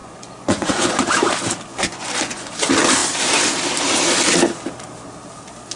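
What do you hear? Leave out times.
Packaging being handled and opened by hand: a few small clicks.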